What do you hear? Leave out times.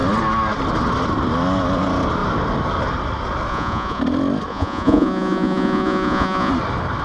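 KTM 300 two-stroke enduro motorcycle engine being ridden off-road, revving up and easing off again and again with the throttle.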